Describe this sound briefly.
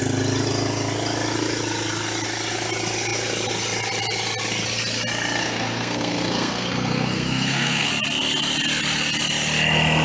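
Yamaha ATV's air-cooled single-cylinder engine running steadily.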